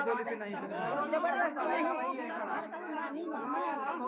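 Several people talking at once, their voices overlapping into chatter.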